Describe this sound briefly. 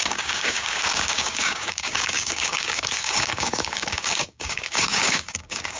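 Crinkly plastic toy-packaging pouches being handled and torn open.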